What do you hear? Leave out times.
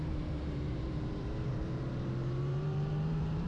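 Yamaha MT-09 SP's inline three-cylinder engine running hard under a dense rush of wind noise, its pitch climbing and falling several times as the bike accelerates and slows.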